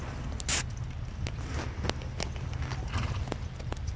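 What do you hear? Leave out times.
Two horses walking on grass.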